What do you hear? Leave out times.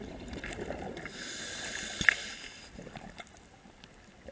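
Scuba diver breathing through a regulator underwater.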